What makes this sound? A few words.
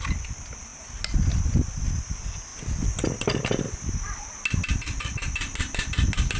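metal file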